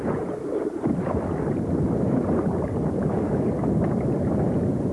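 Turbulent water churning in a low-head dam's recirculating backwash, heard through an underwater camera's microphone: a dense, steady rush with no break.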